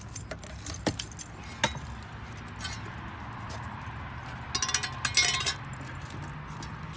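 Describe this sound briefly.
Metal detecting gear being handled in a car's cargo area: clinks, knocks and rattles as a Garrett AT Max detector, its cable and a digging tool are shifted about.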